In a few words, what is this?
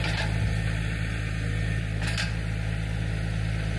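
tractor engine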